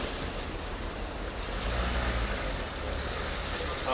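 Steady low rumble of a van-style taxi's engine as it draws up close, over general traffic.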